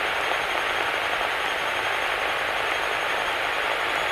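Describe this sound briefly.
Steady hiss with a faint, steady high tone through it, the kind of sound a light aircraft's intercom audio feed carries between transmissions; no engine beat stands out.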